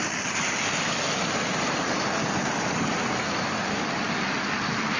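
Steady rushing noise of wind and tyres on a slushy road in moving traffic, with no rhythm or tones.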